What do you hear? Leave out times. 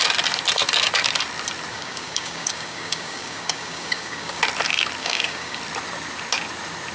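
A screwdriver working a small screw into a sheet-metal case, giving sharp metal clicks and short scrapes in bunches with pauses between.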